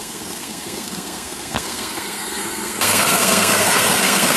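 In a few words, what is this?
running water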